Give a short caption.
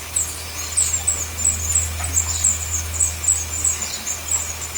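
Black redstart nestlings begging at the nest.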